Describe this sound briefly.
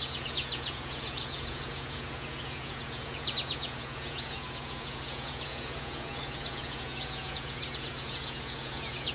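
White-eyes (Zosterops, pleci) twittering and singing in a dense, continuous stream of rapid, high chirps, over a steady low hum.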